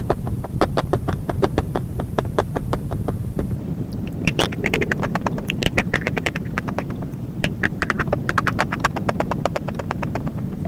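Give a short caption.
Close-up crunching of frosty ice chunks being bitten and chewed.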